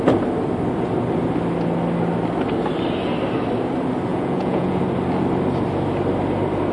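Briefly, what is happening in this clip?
Steady engine and road noise inside the cabin of a moving vehicle.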